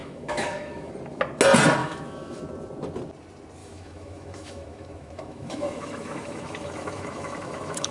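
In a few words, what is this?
pepper mill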